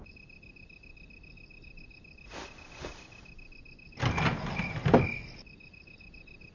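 Crickets chirping steadily in a pulsing, high trill. A wooden door slides briefly about two and a half seconds in, then slides again more loudly for about a second and a half around the middle.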